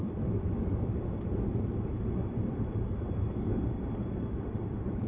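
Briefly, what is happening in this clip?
Inside the passenger cabin of an E657 series electric express train running at speed: a steady low rumble of wheels and running gear on the rails, with a faint high steady tone above it.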